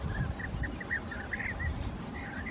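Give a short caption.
European bee-eaters calling.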